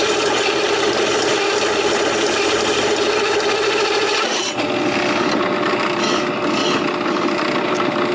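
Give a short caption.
Electric drill running under load as a step drill bit cuts a stud hole through a cast-iron brake rotor: a steady, continuous grinding.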